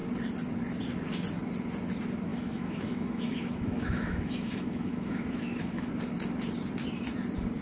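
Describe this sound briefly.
Kitchen knife slicing through a banana flower on a wooden chopping board.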